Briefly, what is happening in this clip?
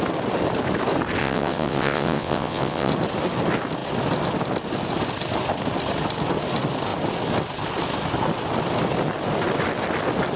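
Mini bike's small engine running steadily under throttle while the bike is ridden over a grass trail.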